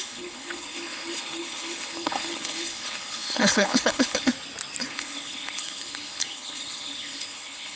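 A brief burst of rapid, chattering animal calls, about ten pulses in a second, coming about three and a half seconds in. Before it a faint low note repeats about four times a second.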